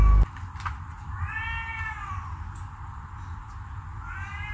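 A cat meowing twice: two drawn-out meows, each rising then falling in pitch, about two and a half seconds apart.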